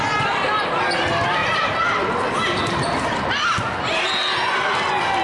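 Volleyballs being struck with sharp slaps over a steady babble of players' and spectators' voices in a large sports hall, with short high squeaks scattered through.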